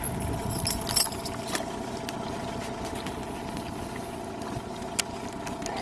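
A boat motor running steadily and quietly, a low hum carrying a couple of steady tones, with a few faint clicks as a northern pike is handled at the boat's side.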